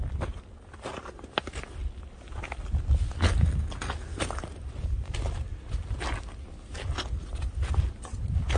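Footsteps crunching irregularly on loose rocky scree, over a low rumble of wind on the microphone.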